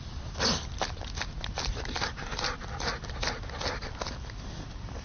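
Dog digging in dry, stony dirt with its front paws: repeated scratching scrapes, about two or three a second, mixed with excited sniffing and snorting at the hole.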